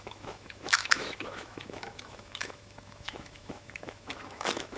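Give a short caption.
Close-miked crunching of panipuri: crisp hollow puri shells cracking as they are broken open and bitten.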